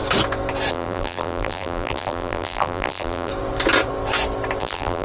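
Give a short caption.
Hand filing of the wood inside a wooden hand plane's throat.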